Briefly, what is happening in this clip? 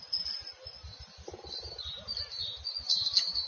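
Small birds chirping and calling repeatedly in the riverside trees, over a low, uneven rumble.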